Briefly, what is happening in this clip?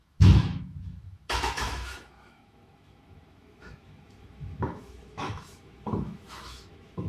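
Kitchen clatter.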